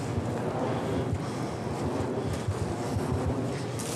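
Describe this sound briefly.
Footsteps on leaf litter and dry ground, with scattered small clicks and knocks, over a steady hiss of wind.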